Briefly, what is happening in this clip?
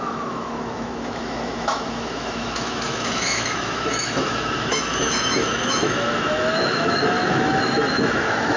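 JR West limited-express electric train pulling out and accelerating, its traction motors whining in several tones that rise slowly in pitch while the wheels rumble over the rails. The sound grows louder as the cars pass.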